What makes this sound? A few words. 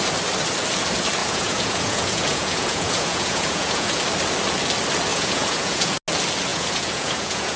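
rain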